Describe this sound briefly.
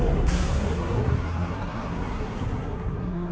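City street traffic.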